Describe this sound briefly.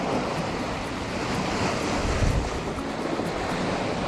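Storm wind buffeting the microphone over the sound of sea waves.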